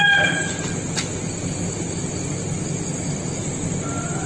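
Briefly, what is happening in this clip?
Crickets chirring steadily.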